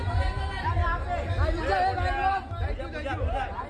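Several people talking and calling out over one another, with a low rumble underneath.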